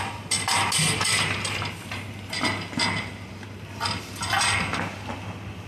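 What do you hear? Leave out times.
Irregular clicks and clinks as a drain-cleaning hose is fed down into a grease-clogged floor drain, knocking against the drain opening and pipe.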